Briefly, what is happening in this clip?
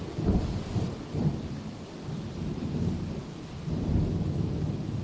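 Thunderstorm with steady rain hiss.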